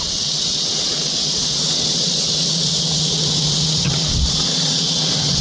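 Steady, high-pitched chorus of insects droning without a break, with one small tick about three and a half seconds in.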